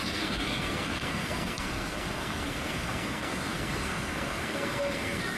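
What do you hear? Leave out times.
Steady rush of a shallow stream.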